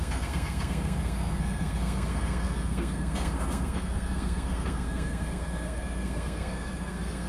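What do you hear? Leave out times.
Union Pacific manifest freight train rolling past. The low rumble of a mid-train diesel locomotive fades slowly as freight cars follow, clattering over the rail joints, with a thin steady squeal from the wheels.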